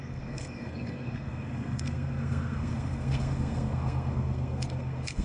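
A steady low hum runs through, with a few sharp clicks and small birds chirping over it.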